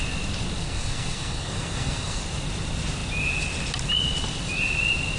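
Insects calling in the evening swamp: short buzzy chirps at the same high pitch, repeated several times and coming closer together near the end, over a steady low rumble. A single sharp click sounds about four seconds in.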